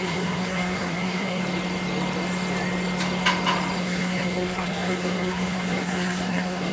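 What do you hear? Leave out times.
Fire pump engine running steadily at a constant speed, feeding water into the charged hose line.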